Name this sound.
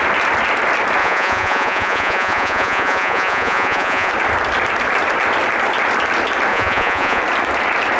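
applause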